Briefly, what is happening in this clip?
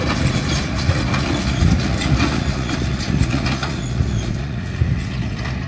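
A distant tractor engine running steadily while it pulls a small square hay baler, with uneven low knocks from the baler.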